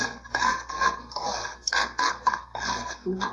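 Metal spoon scraping and clinking against the bottom and sides of an aluminium saucepan in quick repeated strokes, about three a second, while stirring crystal sugar that is melting into caramel with small lumps still in it.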